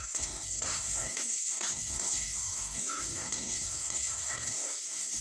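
Sliced onion and minced ginger sizzling in hot oil in a metal wok, stirred with a metal spoon that scrapes across the pan: the start of a sauté.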